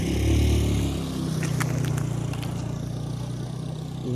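Small motorcycle engine, just started, revving up during the first second, then running on steadily and growing gradually fainter, with a few light clicks in the middle.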